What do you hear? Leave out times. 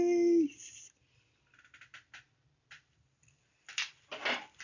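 A long drawn-out spoken "peace".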